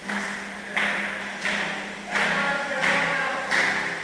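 Rhythmic beats from a group, a sharp hit about every two-thirds of a second, over a steady low held tone, ringing in a large church hall.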